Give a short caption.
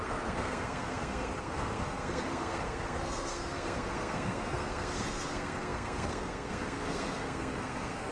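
Honda Varadero 125's small V-twin engine running under way, mixed with a steady rush of wind and road noise.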